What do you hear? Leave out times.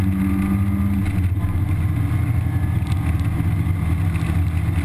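A 1991 Mazda Miata's stock-exhaust 1.6-litre four-cylinder engine running hard on track, heard from inside the cabin with a steady low drone.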